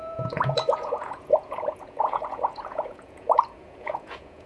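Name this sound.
bottle gurgling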